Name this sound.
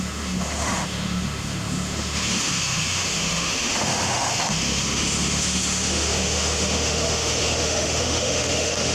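vehicle engine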